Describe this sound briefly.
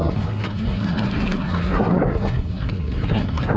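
Wind buffeting the microphone of a camera on a kayak's bow, with choppy water splashing and slapping against the hull in irregular bursts.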